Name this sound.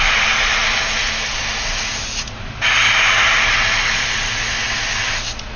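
airbrush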